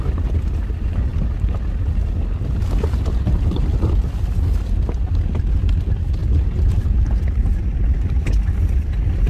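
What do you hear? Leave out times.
Car driving slowly over a gravel riverbed, heard inside the cabin: a steady low rumble from engine and tyres, with a few small knocks from the stones.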